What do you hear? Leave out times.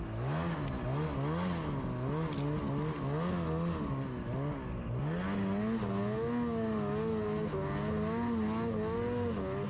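Ski-Doo Freeride 850 snowmobile's two-stroke twin engine being ridden hard.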